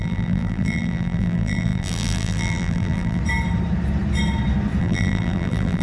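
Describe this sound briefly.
CSX freight train's diesel locomotives approaching.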